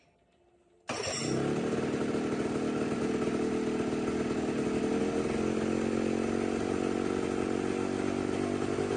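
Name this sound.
ATV engine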